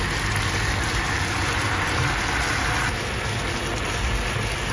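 Teriyaki sauce bubbling and sizzling around salmon fillets in a frying pan: a steady hiss that drops a little about three seconds in.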